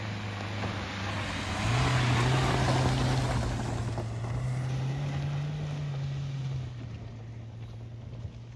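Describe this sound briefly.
Dacia Duster 1.5 dCi diesel 4x4 driving over a stony dirt track, its engine note steady and growing louder as it approaches.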